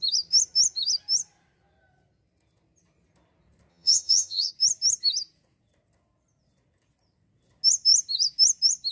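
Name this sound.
tit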